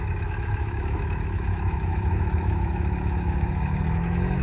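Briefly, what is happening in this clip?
Volkswagen TDI turbo-diesel engine in a flat-fender Willys Jeep, running at low revs as it crawls over rocks.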